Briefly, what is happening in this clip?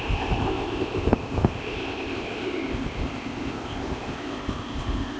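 Kawasaki C151 metro train with Toshiba permanent-magnet synchronous traction motors pulling in and braking: its motor whine falls slowly in pitch as it slows.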